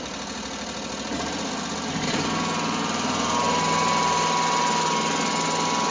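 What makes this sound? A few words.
lawn mower engine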